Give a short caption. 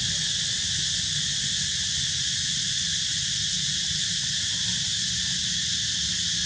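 A steady, loud chorus of insects: an unbroken shrill drone that holds level throughout.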